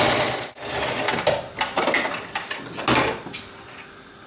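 Electric sewing machine running at speed, overcasting a seam with a zigzag stitch, then stopping abruptly less than a second in. Rustling and clicks follow as the fabric is drawn out from under the presser foot, with a few sharp snips as scissors cut the threads near the end.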